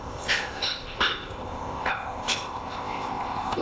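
Irregular sharp knocks, about five or six in four seconds, over a low steady hum.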